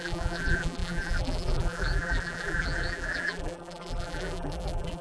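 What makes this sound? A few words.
duck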